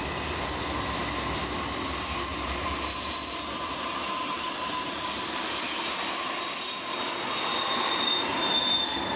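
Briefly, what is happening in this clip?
Train cars rolling past with their wheels squealing in a curve: high, steady squeal tones come and go over a continuous rumble of wheels on rail.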